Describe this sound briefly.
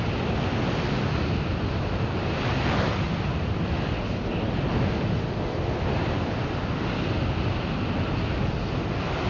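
Freefall wind rushing over the camera's microphone, loud and steady.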